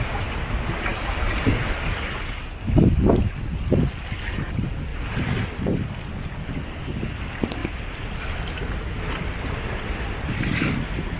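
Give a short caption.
Wind buffeting the microphone over the rush of the sea past a sailboat running downwind in a freshening breeze. There are a few harder gusts.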